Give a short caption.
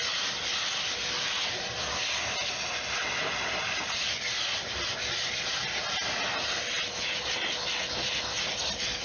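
Vacuum cleaner running, sucking through a crevice tool.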